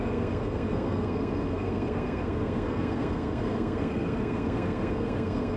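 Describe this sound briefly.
Steady drone of running machinery in a ship's engine room, with a thin, steady high whine on top.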